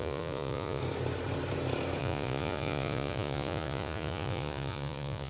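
KAMCO power reaper's 170F single-cylinder diesel engine running steadily under load while the reaper cuts standing rice.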